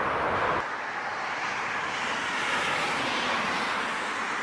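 Jet airliner engines at takeoff power: a twin-engine freighter climbing out, then an abrupt cut about a second in to an Airbus A330 on its takeoff roll. The A330's engine rush has a hiss that swells and fades around the middle.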